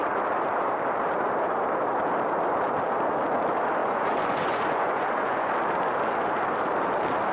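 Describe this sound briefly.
Air rushing over the microphone of a camera riding on a model aircraft in flight: a steady, dense rush with a few brief louder gusts.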